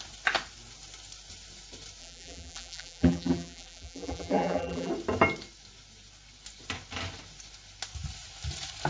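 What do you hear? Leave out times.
Garlic and sliced onion frying in oil in a nonstick wok.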